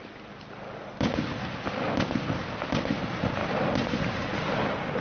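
Fireworks shells bursting overhead: a series of sharp bangs about a second apart, five strong ones and a weaker one near the end, with rolling echo rumbling between them.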